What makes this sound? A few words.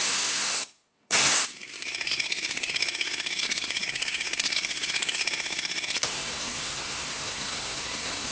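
air compressor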